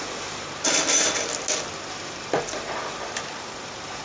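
A short clatter of small hard clicks about a second in, then a couple of single light clicks: dry pasta pieces knocking together as they are handled.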